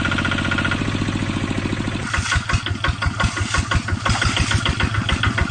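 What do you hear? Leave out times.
Single-cylinder diesel engine of a two-wheel walking tractor chugging as it works through deep mud.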